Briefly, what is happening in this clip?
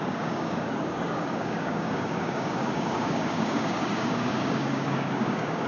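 Steady city street noise with traffic, an even rumble and hiss that rises slightly in level.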